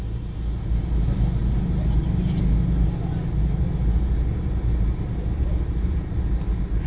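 Steady low rumble of a car idling in stopped traffic, heard from inside the cabin.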